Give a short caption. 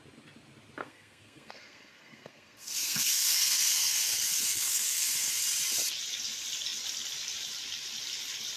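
Masala-coated ribbon fish frying in hot oil in a non-stick pan.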